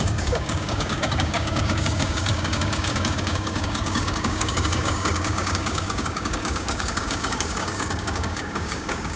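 Boat engine idling steadily, with rapid fine mechanical ticking over it.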